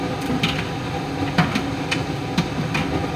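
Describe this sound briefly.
Miele PT 5136 tumble dryer running a normal drying cycle: a steady motor and fan hum as the drum turns, with irregular clicks and knocks from the load tumbling inside the drum.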